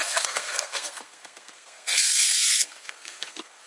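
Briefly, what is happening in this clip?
A run of short household cleaning sounds: several hissing spray bursts, with sharp clicks, taps and rubbing between them.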